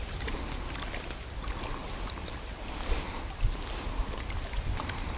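Wind rumbling unevenly on the microphone over faint water lapping at the shore, with a few small ticks.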